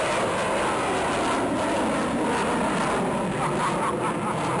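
Fighter jet climbing steeply overhead, its engine noise a loud, steady rushing roar.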